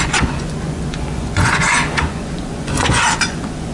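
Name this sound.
knife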